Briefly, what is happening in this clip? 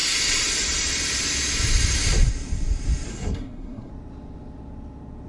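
Tobu 8000 series electric train humming steadily with a few low knocks.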